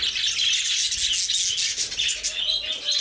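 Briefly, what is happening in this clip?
A flock of budgerigars chattering, a dense, continuous mix of quick high chirps and warbles.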